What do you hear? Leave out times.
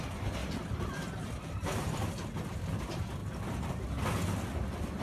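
Mine-train roller coaster running on its track, a steady low rumble with wheel rattle and clatter.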